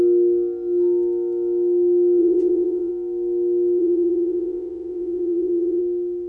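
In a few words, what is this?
singing bowl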